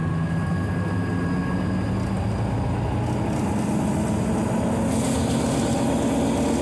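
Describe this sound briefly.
City bus engine and road noise heard from inside the cabin while the bus is under way.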